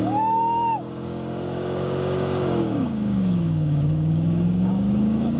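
Chevrolet Silverado pickup's engine held at high revs during a burnout, its rear tire spinning and smoking. The revs dip about three seconds in, then climb back up. A brief high whoop is heard near the start.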